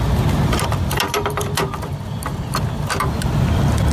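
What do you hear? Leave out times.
Hand tools clicking and clinking on metal as pliers work at the shift-linkage pin held by a C-clamp, many short sharp clicks over a steady low rumble.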